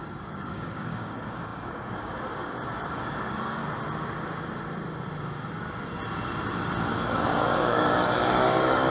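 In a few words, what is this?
kart engine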